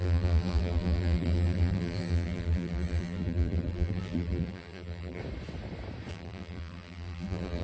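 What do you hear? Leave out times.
Freight train's covered hopper cars rolling past close by: a steady, loud low rumble of steel wheels on rail with clickety-clack over the joints.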